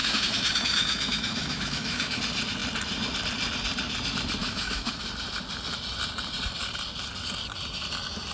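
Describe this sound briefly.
Exhaust of a 16mm-scale live-steam Roundhouse D-class garratt with a Summerlands Chuffers enhancer closed fully for maximum chuff: a rapid chuffing from its four cylinders that fades as the engine draws away, with the wagons rolling along the track behind it.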